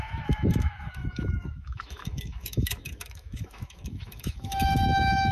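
A calf puller's ratchet and chains clanking and knocking as a calf is pulled from a cow. A drawn-out high-pitched call sounds at the start, and another steady one near the end.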